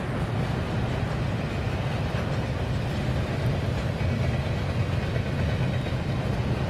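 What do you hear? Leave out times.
Double-stack intermodal container train rolling past at speed: a steady low rumble of steel wheels on the rails, with the clack of wheels passing over rail joints.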